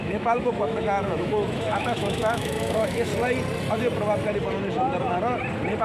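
A man speaking continuously, with a steady hum of street traffic beneath his voice.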